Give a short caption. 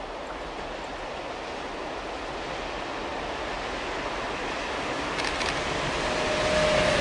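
Freight train passing close by.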